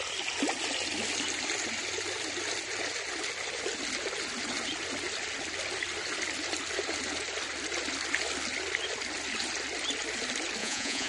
Soundscapes > Nature
At the Creek-Nature Sounds tr2(2)
This sound captures the ambiance soundscape of the creek with water flowing over rocks and faint birds chirping in the background.